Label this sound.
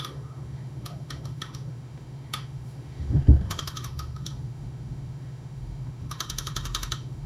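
e-cigarette battery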